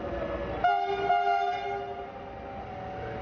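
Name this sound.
locomotive horn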